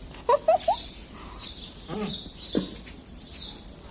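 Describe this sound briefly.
Outdoor ambience with an insect chirping in a steady, fast pulsing trill and faint bird chirps. A few short rising calls come over it.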